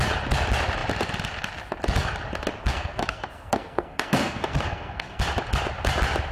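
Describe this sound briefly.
Aerial fireworks going off in a dense barrage: many bangs from bursting shells in quick succession over a continuous crackle, with no pause.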